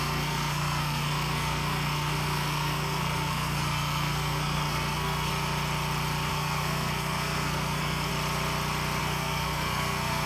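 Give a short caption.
Small gasoline engine of a Vermeer walk-behind trencher running steadily at high speed.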